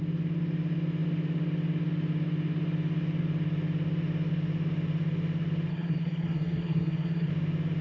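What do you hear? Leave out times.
Microwave oven running with a loud, steady hum while heating an aerosol deodorant can. A few sharp clicks come first.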